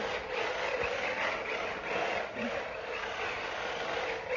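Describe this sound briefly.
Small 1/16-scale RC drift car driving and sliding on a smooth floor, its hard drift tyres scraping steadily, the sound swelling and easing as it turns.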